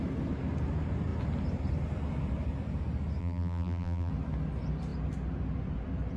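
A vehicle engine idling: a steady low rumble that holds level throughout.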